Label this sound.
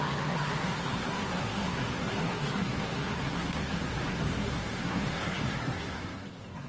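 traffic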